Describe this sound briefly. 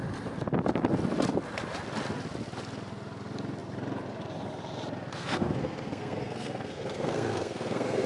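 Motorcycle engine running as the bike rides along, with wind on the microphone and a few sharp knocks as the phone rubs against clothing.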